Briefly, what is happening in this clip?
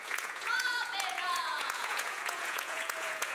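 Theatre audience applauding steadily.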